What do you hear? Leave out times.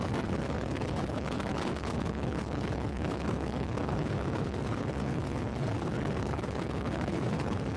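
Light aircraft in flight: the steady drone of its engine and propeller under loud, even wind rush on the microphone.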